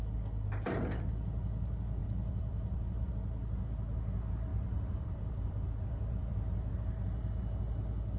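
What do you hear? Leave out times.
Steel diamond-plate truck liftgate platform unfolding and lowering on its chains.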